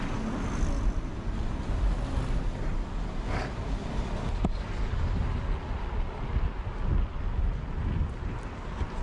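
Steady rumble of wind on the microphone and bike tyres rolling over the planks of a wooden bridge deck, with a sharp click about four and a half seconds in.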